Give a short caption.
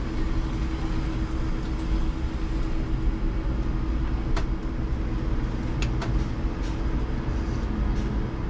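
IMC Hess lighTram 19 DC trolleybus heard from the driver's cab while under way: a steady electric drive hum over a continuous low road rumble.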